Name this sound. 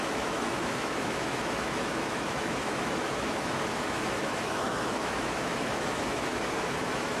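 stream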